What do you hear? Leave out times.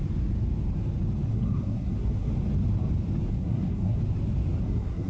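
Steady loud rumble of an airliner's engines and airflow, heard inside the cabin as the plane lands and rolls out on the runway.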